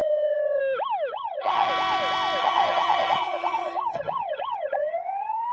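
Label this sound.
fire engine siren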